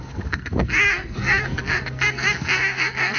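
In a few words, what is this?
duck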